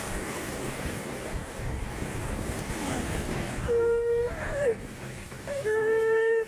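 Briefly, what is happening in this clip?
Surf washing in, with wind on the microphone.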